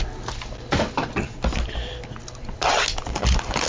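Foil wrapper of a trading-card pack crinkling and cards being handled on a table: a few sharp clicks, a burst of rustling near three seconds, and a thump just after.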